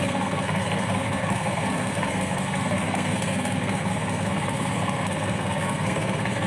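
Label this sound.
motor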